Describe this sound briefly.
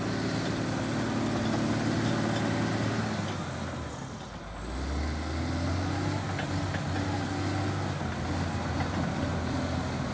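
1998 Dresser TD15E crawler dozer's diesel engine running as the machine drives over gravel, with clatter from its steel tracks.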